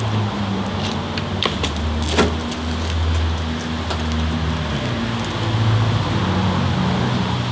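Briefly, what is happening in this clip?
Hammer blows breaking out the old windshield glass of a 1956 Volkswagen single-cab pickup.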